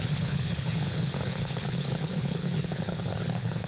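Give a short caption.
Falcon 9 first stage's nine Merlin 1D engines heard from the ground during ascent: a steady low rumble with a dense crackle running through it.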